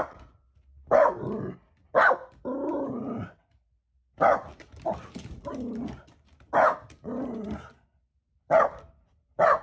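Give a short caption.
A pet dog barking repeatedly at a tanuki outside the window: about twenty short, sharp barks, loosely spaced.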